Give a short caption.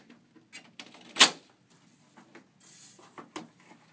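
Irregularly spaced sharp clicks and snaps of a plastic snap-in decorative window insert and its frame on a garage door section, as it is worked out of and back into place by hand.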